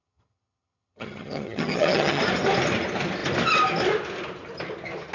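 Steel rolling shutter being pushed up, its slats rattling and grinding in the guides with brief metallic squeals; it starts suddenly about a second in and eases off near the end.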